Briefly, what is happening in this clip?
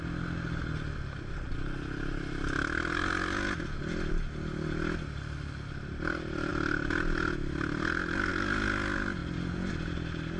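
Quad ATV engine being ridden.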